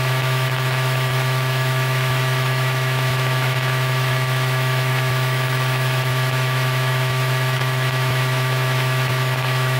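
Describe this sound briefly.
Steady electrical mains hum with faint hiss, unchanging, with no other sound.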